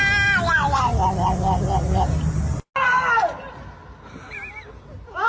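Ginger cat meowing: one long drawn-out meow about a second long, then a string of shorter meows, over a steady low background rumble. The sound cuts off abruptly a little over two and a half seconds in, leaving only quieter sounds.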